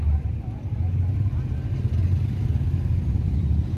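Busy town-street ambience: a steady low rumble from a motorcycle engine passing close by, with people's voices talking in the background.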